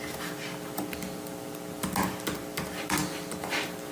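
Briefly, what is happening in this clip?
Computer keyboard keystrokes, pressed slowly one at a time with irregular gaps as a search is typed, over a faint steady hum.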